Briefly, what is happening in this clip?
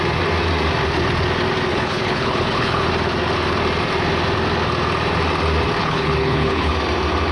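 Tractor engine running steadily while pulling a Pöttinger Europrofi forage loader wagon, with the wagon's pickup and rotor working as it gathers cut grass for silage.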